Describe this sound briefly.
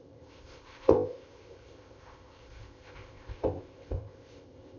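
A hand sponge rubbing tile sealer onto glazed wall tile in soft, repeated wiping strokes, over a steady low hum.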